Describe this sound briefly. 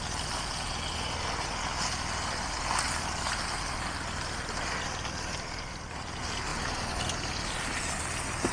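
Steak sizzling in a hot pan over a campfire.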